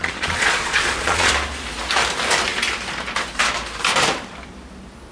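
Hands rubbing and pressing a Colltex climbing skin flat onto a ski, a run of scuffing, swishing strokes that stops about four seconds in.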